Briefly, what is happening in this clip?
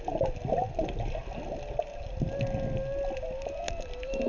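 Whale calls heard underwater: wavering moans that rise and fall, with higher squeaks between them.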